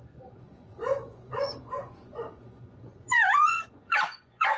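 Small terrier-type dog giving a few soft short whines and yips, then one loud howling yelp that bends down and back up in pitch, followed by two sharp barks near the end.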